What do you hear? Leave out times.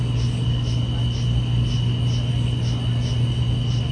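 Night insects calling.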